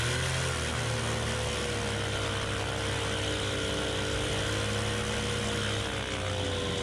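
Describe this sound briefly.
Viking 130 aircraft engine of a Zenith 750 STOL, with its propeller, running right after a cold start in subzero weather.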